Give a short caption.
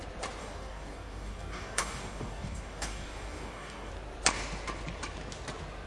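Long women's doubles badminton rally.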